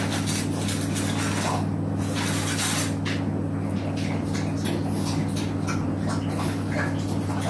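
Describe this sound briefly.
Hotpoint front-loading washing machine running a wash cycle: a steady low motor hum, with soapy water sloshing and splashing in the turning drum in short, irregular bursts.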